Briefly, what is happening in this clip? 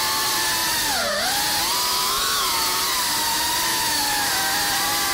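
FPV quadcopter's brushless motors and propellers whining steadily, recorded on board.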